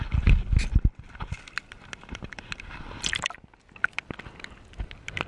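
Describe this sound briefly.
Irregular rubbing, knocks and water sloshing from a handheld action camera being moved about and handled at the water's edge, in bursts of varying length.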